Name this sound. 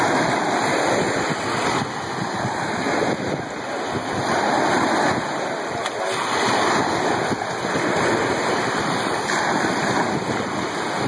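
ocean waves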